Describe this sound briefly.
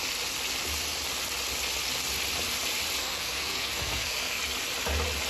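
Pieces of fish deep-frying in a pan of hot oil.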